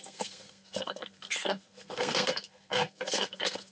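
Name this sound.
vacuum bag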